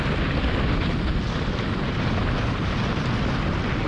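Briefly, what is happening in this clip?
German Luge 115 sled's runners scraping and hissing over the snow of a toboggan run, mixed with wind rushing on the microphone.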